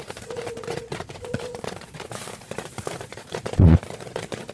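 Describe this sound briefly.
Rustling, crackling patter of threshed rice grain being raked and turned by hand on a tarp.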